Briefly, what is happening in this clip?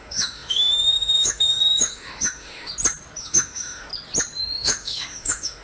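Golden lion tamarins (Leontopithecus rosalia) calling: a busy run of high-pitched chirps, squeaks and sharp clicks.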